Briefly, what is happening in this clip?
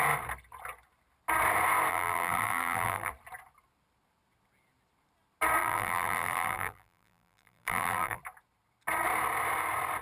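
RC boat's motor running loudly in throttle bursts, heard from a camera mounted on the hull.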